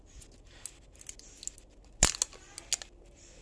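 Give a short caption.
A craft knife scraping and cutting the plastic shrink wrap off a cylindrical battery cell: a string of small scratches, clicks and crinkles of blade and plastic, with one much louder sharp click late on that rings briefly.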